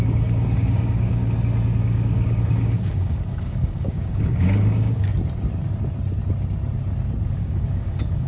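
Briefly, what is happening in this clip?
Fishing boat's engine running steadily with a low hum, water washing along the hull.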